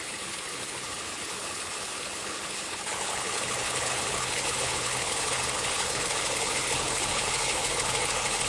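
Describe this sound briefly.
2001 Pontiac Aztek GT's 3.4-litre V6 running at idle with a misfire on cylinder 4, which the owner suspects is a failing ignition coil.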